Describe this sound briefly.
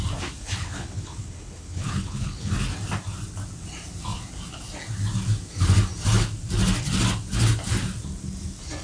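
Small hand squeegee dragging thick acrylic paint across a plastic Gelli plate in short repeated strokes: a sticky scraping and rubbing that comes and goes with each pass, with a couple of sharp clicks as the tool knocks the plate.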